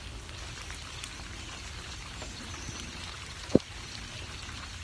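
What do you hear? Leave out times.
Steady rain falling, a continuous patter of drops with many small ticks.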